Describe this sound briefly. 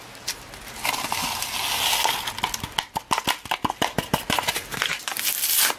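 A foil-lined instant coffee packet crinkling and being torn open, with many sharp crackles and rustles, and the granules shaken out into a small glass.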